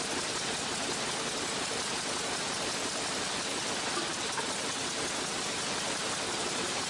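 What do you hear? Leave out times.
Spirit of St. Louis replica's radial engine and propeller running steadily, without any change in speed.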